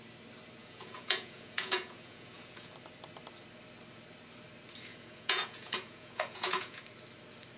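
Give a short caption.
Metal roasting tin and utensils clinking and clattering against the tray as hot fat is drained off the pork crackling.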